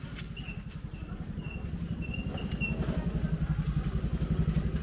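A motorcycle engine running close by, its low even pulse growing louder over the first four seconds or so, then easing slightly near the end.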